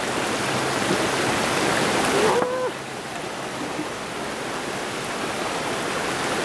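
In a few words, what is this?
stream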